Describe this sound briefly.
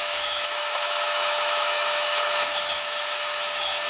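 SawStop 1.75 hp cabinet table saw running with a steady whine while its blade rips through oak plywood sheets.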